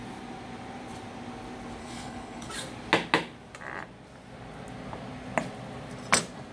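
Knives knocking on a plastic cutting board as they are picked up and set down: four sharp clacks, two close together and then two more, over a steady background hum.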